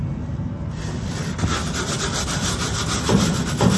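Aluminium pizza peel scraping over a hot pizza stone as a pizza is turned and slid back into a grill-top pizza oven. It is a rapid rasping scrape that grows louder about one and a half seconds in.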